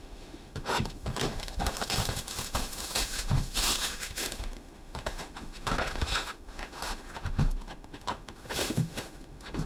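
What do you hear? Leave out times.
A 2019 Bowman Chrome hobby box of baseball cards being torn open by hand: its plastic wrap and cardboard crinkle and crackle irregularly, with a few sharper snaps, as the box's flaps are pulled open.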